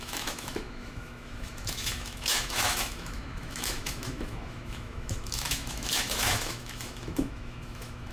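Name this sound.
card pack wrapper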